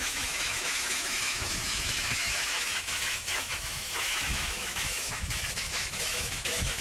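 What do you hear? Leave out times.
High-pressure washer jet hissing steadily as it blasts dried mud off a truck's tyres and steel wheel rims, water splashing off the rubber.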